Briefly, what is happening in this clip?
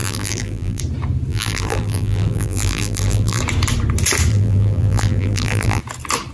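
Foil lid being peeled off a plastic yogurt cup.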